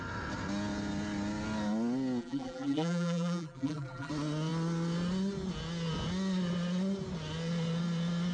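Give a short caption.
Dirt bike engine running as the bike is ridden along a sandy trail.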